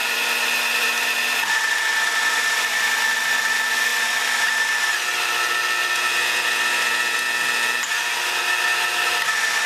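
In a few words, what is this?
metal lathe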